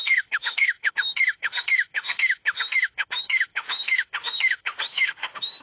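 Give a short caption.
Grey francolin calling.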